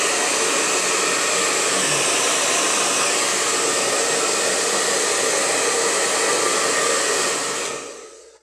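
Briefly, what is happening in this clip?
Handheld hair dryer blowing steadily on a freshly painted acrylic canvas.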